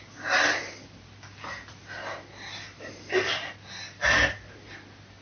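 A girl's faint, hard breathing from exercise: about five short breaths spread through, the loudest a little past the middle.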